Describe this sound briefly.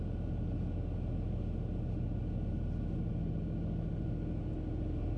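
John Deere 4640 tractor's diesel engine running under load while towing a stuck self-propelled sprayer free by chain, the engine note stepping up and down several times as revs and load change.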